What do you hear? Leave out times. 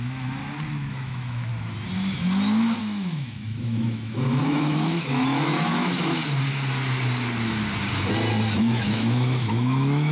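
Rally car engines revving hard through a stage, one car after another. Engine pitch climbs and drops again and again as they shift gears and lift for corners, with brief lulls between cars.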